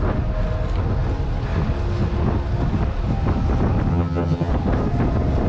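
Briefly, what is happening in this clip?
Wind rushing over the microphone of a camera on a track bike riding at speed around a velodrome, a steady low rumble.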